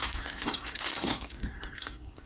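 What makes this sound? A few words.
snack wrapper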